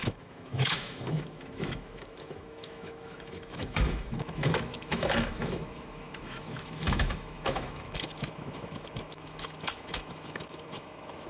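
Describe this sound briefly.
Irregular clicks, knocks and rubbing from a wiring harness being handled and fed through a pickup truck's engine bay.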